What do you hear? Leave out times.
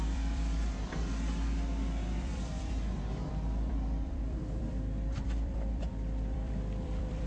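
New Holland Kobelco E50.2 mini excavator's diesel engine running steadily under working load, with a whine that rises and falls as the boom and bucket move, and a few knocks from the bucket.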